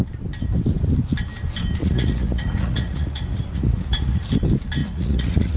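Wind buffeting the microphone in gusts, with a scatter of short, high chirping ticks throughout.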